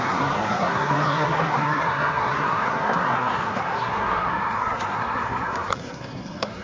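Steady rush of road traffic noise that drops away suddenly about five and a half seconds in, followed by a single faint click.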